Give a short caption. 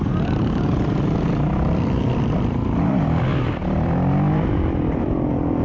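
Dirt bike engines running on the road, their pitch rising and falling as the throttle opens and closes. The rider's own bike is the nearest and loudest.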